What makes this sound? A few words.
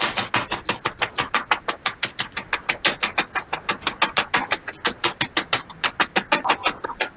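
felting needle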